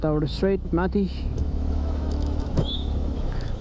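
Motorcycle riding along a wet street: a steady low engine and road rumble. A person's voice is heard in the first second or so, and a brief high tone sounds near the end.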